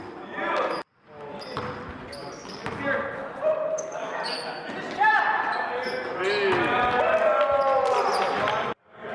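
A basketball bouncing on a gym floor during game play, with players shouting, loudest in the second half. The sound drops out briefly twice, about a second in and near the end, where the footage is cut.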